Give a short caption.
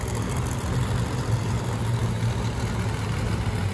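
Monster truck engines running and revving, the revs rising and falling several times as the trucks drive across the arena floor.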